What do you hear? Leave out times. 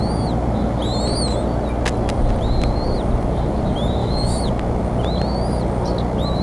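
Bald eaglet chicks peeping while being fed.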